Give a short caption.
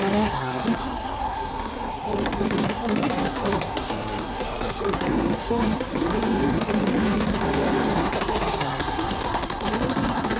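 KTM enduro dirt bike engine running under the rider, revving up and dropping back again and again as the throttle is opened and closed.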